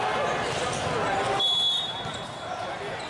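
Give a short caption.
Echoing din of a crowded volleyball tournament hall: many voices talking and calling over one another, with scattered thuds of volleyballs being hit and bouncing.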